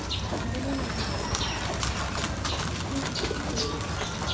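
Pigeons cooing, with the crackle of plastic wrap and packing tape as scissors cut into a wrapped box.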